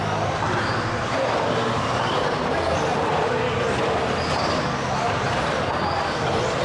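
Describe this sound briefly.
Electric 1/10-scale RC stadium trucks racing on an indoor dirt track: a steady whir of motors and tyres in a large hall, with several sharp knocks of trucks landing or striking the track, over background voices.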